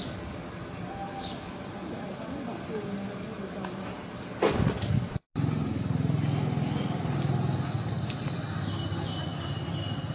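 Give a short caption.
Steady, high-pitched chorus of insects.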